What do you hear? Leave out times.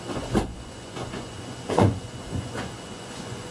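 Gen 4 Prius engine being spun over by the hybrid system on its first test start, with its ignition coils still unplugged, to build oil pressure.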